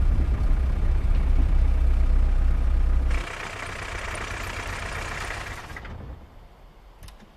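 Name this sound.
rumble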